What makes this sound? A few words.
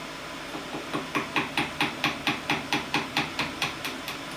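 hammer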